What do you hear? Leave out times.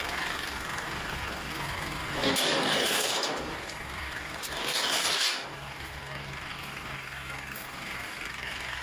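Massey Ferguson tractor's diesel engine running steadily as the tractor sits on a flatbed trailer during loading.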